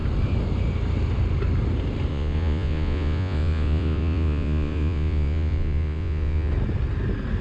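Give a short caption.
KTM 1290 Super Adventure R's V-twin engine running under way off-road.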